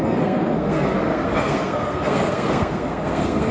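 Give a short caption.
Metro train passing close by in a tunnel.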